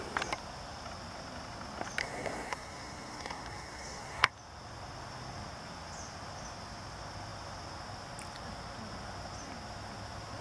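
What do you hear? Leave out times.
Steady, high-pitched chorus of insects droning without a break.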